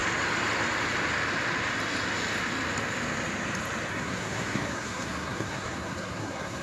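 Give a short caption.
Cars on a wet, icy road: a steady hiss of tyres and traffic.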